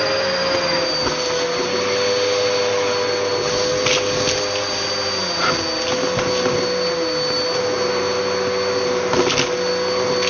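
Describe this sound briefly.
Bissell bagless upright vacuum running through its hose and crevice tool, sucking up a pile of carpet debris. A steady motor whine dips in pitch and recovers each time the nozzle is pushed into the pile, with repeated crackles and rattles of debris rushing up the hose.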